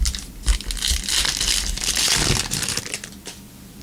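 Foil trading-card pack wrapper being torn open and crinkled by hand, with two louder rustling tears about one and two seconds in, among lighter crackles.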